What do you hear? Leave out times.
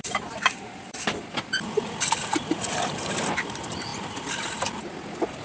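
Handling sounds around an aluminium pressure-cooker pot: scattered sharp clicks and light knocks over a steady low rumble.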